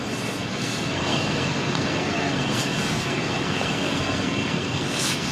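Steady low rumble and hiss of urban traffic noise, with a faint steady high tone over it.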